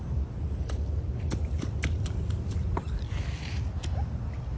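A toddler's rubber rain boots stepping in a shallow rain puddle: scattered small splashes and drips, with a longer splash about three and a half seconds in, over a steady low rumble.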